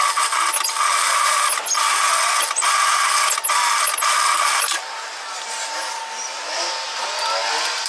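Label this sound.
sewing machine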